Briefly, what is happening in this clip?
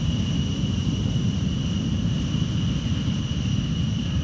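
A-10 Thunderbolt II jet engines running on the runway: a steady, even low rumble, with a thin, steady high-pitched whine above it.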